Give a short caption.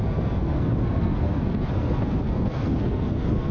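Steady, loud wind noise buffeting the microphone of a bike-mounted camera as a road bike descends at high speed.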